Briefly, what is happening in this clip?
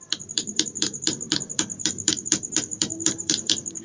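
Small hammer tapping a steel pin into the hub of a sewing machine's bobbin winder.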